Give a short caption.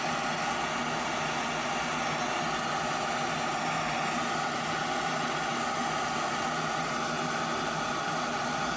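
Gas torch flame hissing steadily as it heats a steel gun mainspring to a glow before quenching.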